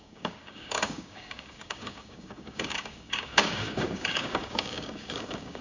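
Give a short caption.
Hand-handling sounds behind a Corvette C7's plastic rear fender vent: irregular light clicks, knocks and rubbing as a small nut is fumbled onto its stud while the fender is held up.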